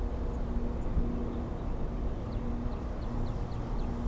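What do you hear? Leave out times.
Daiwa BG spinning reel being cranked.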